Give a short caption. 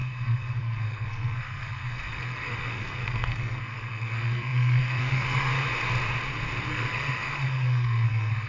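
Car engine revving up and falling back again and again as the car accelerates and slows between cones on an autocross course.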